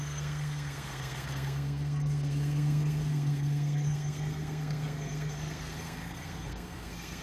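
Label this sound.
vehicle engine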